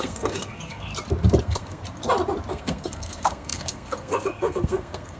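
A squirrel scolding from a tree trunk: irregular rapid clicks and short high chirps, with claws scratching on the bark as a small dog scrabbles up at the trunk.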